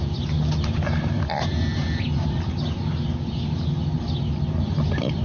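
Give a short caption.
Pot-bellied pig lying asleep, grunting a few times.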